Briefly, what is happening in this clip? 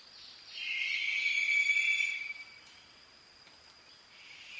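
Lesser sooty owl (Tyto multipunctata) calling.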